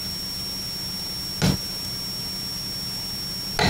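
Two short knocks of a knife against a wooden cutting board while a porterhouse steak is carved off the bone, the second louder, about two seconds apart, in an otherwise near-silent room.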